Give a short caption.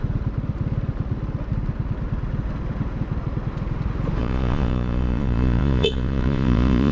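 Motorcycle engine running under way, with wind and road rumble on the helmet microphone.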